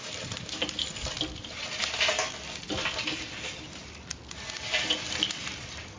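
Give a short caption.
Lit lump hardwood charcoal clattering and crackling as it is poured and shaken out of a metal chimney starter into the bowl of a Weber kettle grill, with many sharp clinks of lumps against metal.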